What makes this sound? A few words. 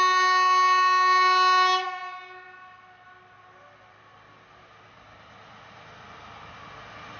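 diesel locomotive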